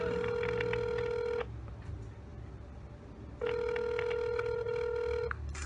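Ringback tone of an outgoing phone call, heard through a smartphone's loudspeaker: a steady ringing tone that stops, leaves a gap of about two seconds, then sounds again for about two seconds while the call goes unanswered.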